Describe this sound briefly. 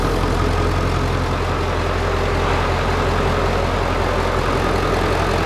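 1996 Ford F-350's 7.3-liter turbo diesel V8 idling steadily, running on a shorter serpentine belt with its belt-driven vacuum pump removed.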